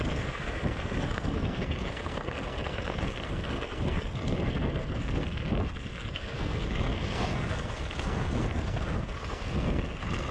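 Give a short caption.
Wind buffeting the microphone during a mountain-bike ride: a steady, deep rushing rumble that swells and dips unevenly.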